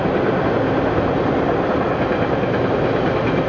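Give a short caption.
A train passing, its cars rolling steadily over the rails in an unbroken rumble.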